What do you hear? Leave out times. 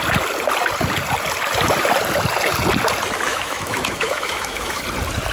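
Several people wading through a shallow creek in waders: steady, irregular splashing and swishing of water around their legs with each step.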